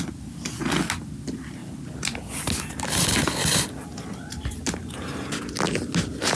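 Plastic animal figurines being handled and moved about on a carpet: rustling with scattered clicks and knocks, the loudest a sharp click a little after five and a half seconds in.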